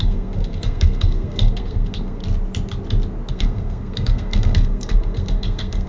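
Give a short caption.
Computer keyboard being typed on: a fast, irregular run of keystroke clicks as a terminal command is entered.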